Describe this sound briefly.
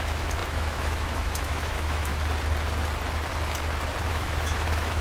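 Steady rain falling, an even hiss scattered with small drop ticks.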